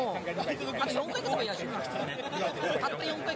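Speech only: a man talking in Japanese over the chatter of a crowd in a large hall.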